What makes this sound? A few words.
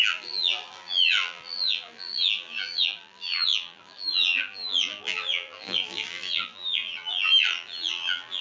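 rooster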